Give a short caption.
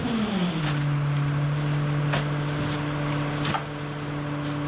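Rear-loading garbage truck running its packer cycle: the engine runs at a raised speed.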